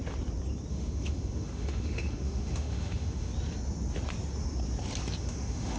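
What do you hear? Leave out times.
Footsteps on dry leaf litter and pine needles, scattered crackling steps, over a steady high buzz of insects and a low rumble.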